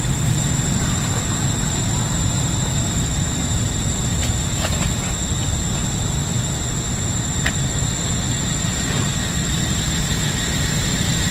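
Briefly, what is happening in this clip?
Steady high-pitched insect chirring.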